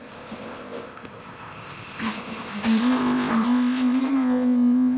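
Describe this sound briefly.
Rally car racing past on a snowy gravel stage, its engine at high revs with the pitch rising and falling as it drives.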